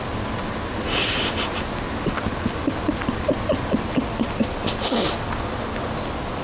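Close-miked mouth sounds of chewing a soft, chewy mochi-like sweet into an earphone microphone: a breathy rush about a second in, then about ten wet clicks and smacks of chewing, then another breathy puff.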